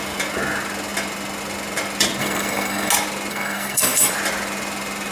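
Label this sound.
kitchenware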